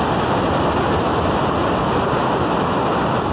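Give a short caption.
Waterfall pouring into a churning river pool.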